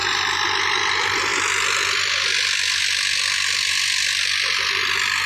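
Farm tractor's diesel engine running steadily while working wheat-harvesting machinery, with a continuous loud rushing noise.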